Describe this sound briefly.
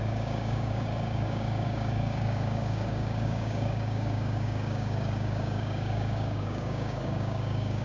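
ATV engine running steadily at low speed as the quad rolls over a rough dirt trail, with a few knocks and rattles from the bumps.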